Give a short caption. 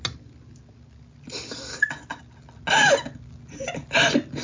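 Metal fork scraping and clinking against a bowl as scrambled egg is scooped up.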